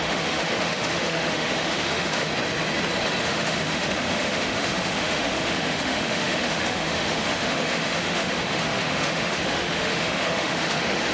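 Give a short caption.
Freight train's covered hopper cars rolling past at speed: a steady rumble and clatter of steel wheels on the rails.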